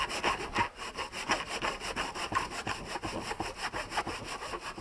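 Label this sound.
hand saw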